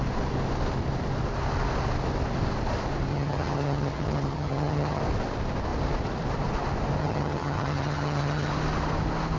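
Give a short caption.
Sport motorcycle cruising at road speed: steady engine note under heavy wind rush on the camera microphone.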